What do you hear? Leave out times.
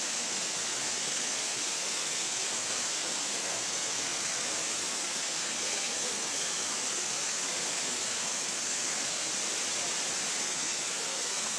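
Amicalola Falls, a tall mountain waterfall, cascading over steep rock ledges: a loud, steady rushing hiss of falling white water that holds unchanged throughout.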